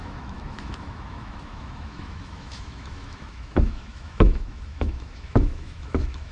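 Footsteps climbing painted wooden porch stairs: a regular run of thuds about every half second, starting about three and a half seconds in. A low steady background noise comes before them.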